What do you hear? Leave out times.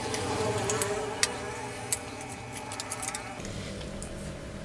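Close-miked drinking and mouth sounds: a person swallowing orange soda from a glass, with small clicks and clinks.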